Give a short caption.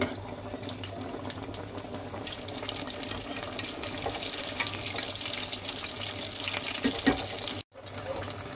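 Sabudana patties deep-frying in hot oil: a steady crackling sizzle with scattered louder pops.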